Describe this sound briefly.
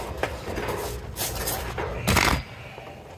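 Steel wrench and socket clinking and knocking as a long-handled bar is worked against a seized nut on a 1960 GMC truck's rear end.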